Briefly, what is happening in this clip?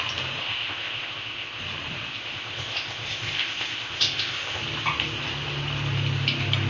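Pieces of steamed horn plantain sizzling steadily in hot oil in a wok, with sharp clicks of metal tongs against the pan and the fruit as the pieces are turned.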